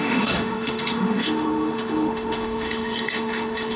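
Hard plastic parts of a 3D-printed pen holder clicking and knocking as the rail arms are slid out of the base, with a sharp click about half a second in, another near the end and a few lighter ticks between, over a faint steady hum.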